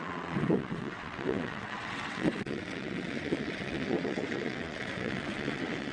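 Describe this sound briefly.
Kubota RT140 power tiller's single-cylinder diesel engine chugging steadily while it tows a loaded rice trailer through soft paddy mud.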